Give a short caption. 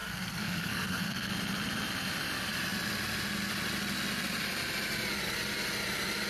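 Electric drill with a twist bit boring into a wooden board: a brief spin-up and stop.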